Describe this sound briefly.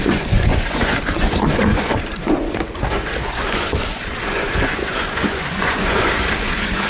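2021 Ibis Ripmo AF mountain bike rolling down dry dirt singletrack: steady tyre and trail noise.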